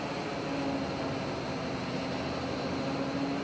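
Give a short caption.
Steady drone of a fishing boat's engine and deck machinery, with a humming tone that swells and fades over and over and a few sharp clacks.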